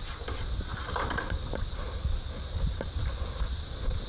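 Footsteps on a concrete floor, a few sharp steps heard over a steady high hiss and low rumble.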